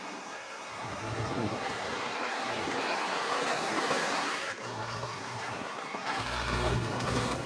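Rushing, wind-like noise mixed with heavy vehicle engines. About six seconds in, a deeper, steady diesel engine rumble from the backhoe loader and tractors comes up and stays.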